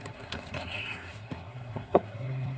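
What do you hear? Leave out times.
Two kittens play-fighting on a cardboard-covered shelf: faint scuffling and light taps of paws.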